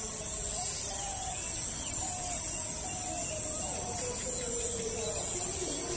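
Insects droning steadily at a high pitch, with a few short bird chirps over it.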